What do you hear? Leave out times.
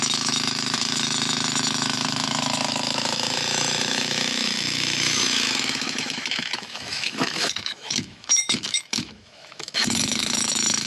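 Heavy-duty electric breaker hammering into a concrete driveway slab.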